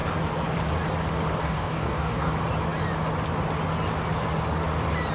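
Steady rush of a shallow stream flowing over rocks, with a low steady hum underneath.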